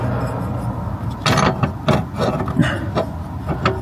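Metal gas hob burner parts being fitted back together by hand: a few light clunks and clatters as the burner head and cap are set into place, the loudest about one and a half seconds in.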